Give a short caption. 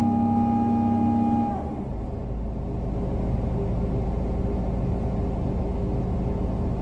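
Crane engine heard from inside the cab.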